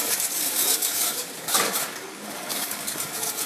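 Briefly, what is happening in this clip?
Fully automatic chain link fence machine running, a continuous metallic clatter as it forms wire into the mesh.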